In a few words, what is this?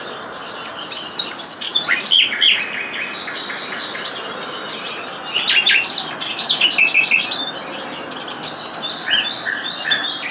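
songbird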